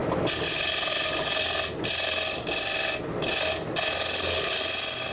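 A lathe tool cutting into a wooden pulley blank spinning on a wood lathe: a loud scraping hiss that breaks off briefly several times as the tool is eased off the work, over the steady low hum of the lathe.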